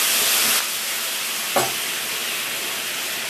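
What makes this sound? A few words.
sizzling syrup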